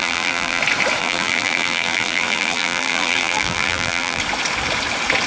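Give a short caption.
Pieces of eel sizzling in hot oil in a pan: a steady dense crackle and hiss.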